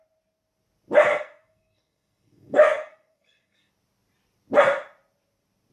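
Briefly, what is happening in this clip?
A 15-week-old Border Collie puppy barking at animals on a television.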